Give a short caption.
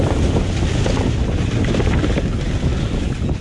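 Steady rushing noise, with wind buffeting the microphone.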